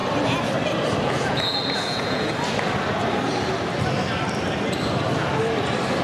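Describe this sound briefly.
Youth basketball game in a gym: a basketball bouncing on the hardwood floor under steady, indistinct talk from players and spectators.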